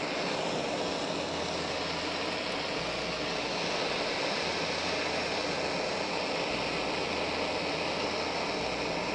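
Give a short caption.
Handheld gas cartridge blowtorch burning steadily with a continuous rushing hiss, its flame heating a crimped copper cable lug so that solder melts into it.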